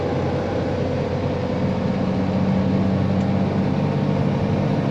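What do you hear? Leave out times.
Steady engine drone and road noise inside the cab of a rollback tow truck cruising on the highway.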